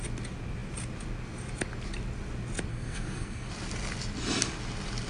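Dissecting scissors snipping through a preserved frog's thick rectus abdominis muscle: a string of faint, irregular small snips.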